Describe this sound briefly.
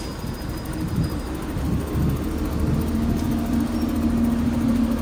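Street traffic with a city bus running alongside: a steady low hum.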